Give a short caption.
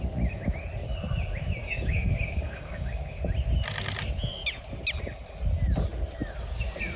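Birds chirping.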